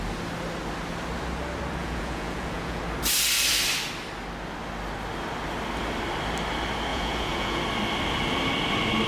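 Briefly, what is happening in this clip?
Class 345 electric train pulling away from the platform, its traction motors giving a whine that rises in pitch as it gathers speed and grows louder.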